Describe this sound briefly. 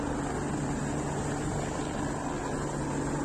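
Helicopter running at take-off power as it lifts off and climbs away: the turbine engines give a steady high whine over the churning rotor noise and low tones.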